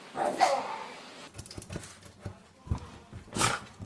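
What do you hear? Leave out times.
Dogs giving short whining barks.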